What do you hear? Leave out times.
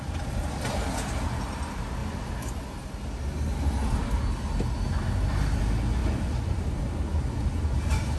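Steady low rumble of road and engine noise from a car driving through city traffic.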